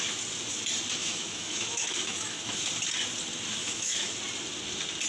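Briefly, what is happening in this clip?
A steel spoon repeatedly stirring and scraping thick, crumbly moong dal and ground almonds against a steel kadai, over a steady soft sizzle of ghee. This is the slow roasting (bhunai) stage of moong dal halwa on a low flame.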